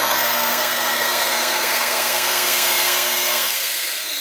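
Festool TS75 plunge track saw switched on and running free, not cutting. It starts abruptly, its whine rises a little as the speed comes up, then the trigger is released about three and a half seconds in and the motor begins to spin down. It has a rough, grinding note that the owner puts down to the saw's motor speed regulation.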